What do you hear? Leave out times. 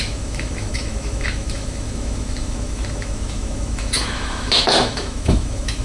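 Small metal clicks and handling noises of a hose clamp being adjusted by hand and with pliers.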